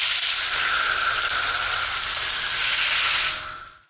water sea spray E02
A hose spray nozzle spraying while passing the mic. Can be used as sweetener for sea spray hitting the deck of a ship.
hose, nozzle, sea-spray, ship, spray, water